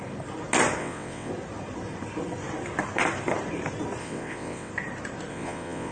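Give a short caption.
Small plastic toy make-up pieces clicking as a child handles them.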